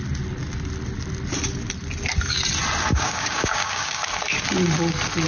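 An egg cracked open with a knife over a frying pan, then frying in hot oil: the oil sizzles, much louder from about two and a half seconds in. A couple of sharp cracks come just after the sizzle swells.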